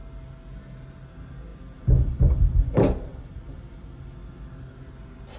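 Knocking and thumping on a toilet cubicle's door and partition: a few quick thumps about halfway through, ending in a sharper clack.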